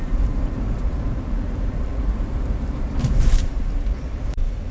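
Vehicle driving along a road: a steady low rumble of engine and road noise, with a short hiss about three seconds in.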